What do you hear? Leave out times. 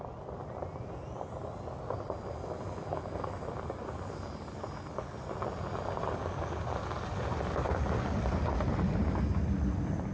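A car approaching and passing.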